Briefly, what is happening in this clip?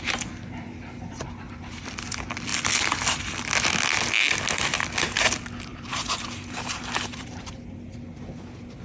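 Plastic film over a foam tray of ground beef being torn open and peeled back, crinkling and rustling. A few sharp knocks.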